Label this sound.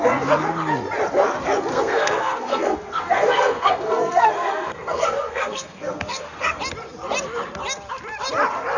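dog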